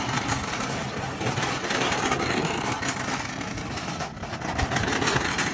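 RipStick caster board's wheels rolling on a concrete patio: a steady gritty rolling noise, dipping briefly about four seconds in.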